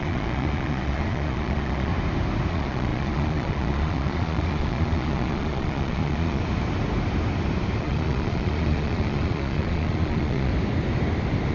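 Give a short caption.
Steady rushing of the Niagara River rapids, an even noise heaviest in the low range.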